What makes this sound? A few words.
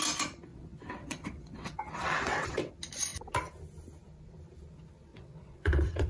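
teaspoon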